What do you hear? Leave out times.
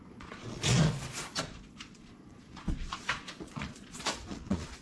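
Cardboard packing being pulled and folded off a steel-framed shipping crate: a steady run of crackles, scrapes and knocks.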